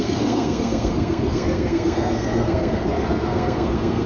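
Red Meitetsu electric commuter train pulling out of the station and drawing away, its motors and wheels on the rails making a steady running rumble.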